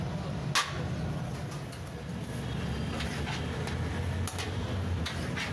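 A metal serving spoon scraping and clinking against a large steel degh as rice is scooped out, over a steady low hum of street traffic. A single sharp knock comes about a second in.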